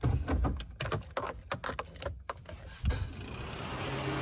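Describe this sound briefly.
Clicks and knocks of a car door being handled.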